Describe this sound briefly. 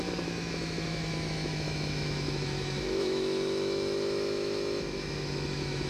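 Yamaha R1 motorcycle's inline-four engine running steadily at low revs on a slow lap at around 100 km/h, easing down in speed.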